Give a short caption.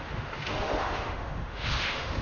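Wind buffeting the microphone: a loud, steady rumble with gusts of hiss swelling and fading.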